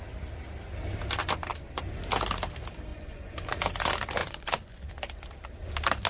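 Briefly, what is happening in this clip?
A car tire rolling slowly over brittle objects, crushing them in a run of sharp cracks and snaps over a low rumble.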